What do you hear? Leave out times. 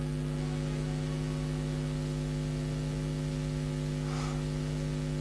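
Steady electrical mains hum, a low buzz with several overtones, holding unchanged throughout.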